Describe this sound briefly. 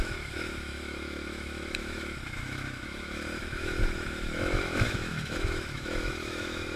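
Dirt bike engine running as the bike is ridden along a trail, its pitch rising and falling with the throttle. Rattles and a few sharp knocks come from the bike over rough ground.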